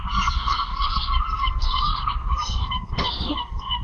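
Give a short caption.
Gull calls.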